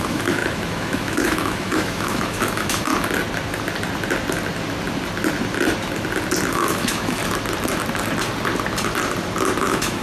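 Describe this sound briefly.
Irregular small taps and splats of paint being dripped and flicked onto a canvas laid on the floor, a few landing louder than the rest.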